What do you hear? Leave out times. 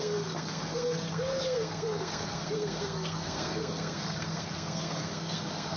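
A pigeon cooing in two phrases of several low coos.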